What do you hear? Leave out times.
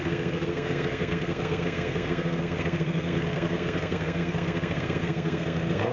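Suzuki GSX-R750R race bike's inline four-cylinder engine being blipped on a stand.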